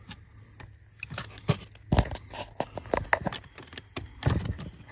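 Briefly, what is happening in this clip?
Plastic clicking and rattling as a VW Tiguan's OBD port and remote-start harness connectors are handled and pushed back into their mount under the dash. There is a run of irregular clicks and knocks.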